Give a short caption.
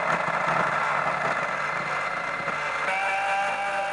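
Electric mixer grinder with a stainless-steel jar running at full speed, grinding fresh coriander, mint, curry leaves, ginger, garlic and green chillies with a little water into a wet paste.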